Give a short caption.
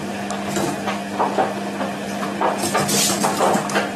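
Guinea pigs giving irregular short squeaks, with their claws pattering on a hard floor as they scurry about.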